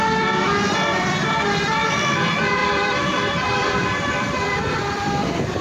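Tour bus's multi-tone "telolet" horn playing a tune of changing notes, over the low rumble of the bus engine and traffic.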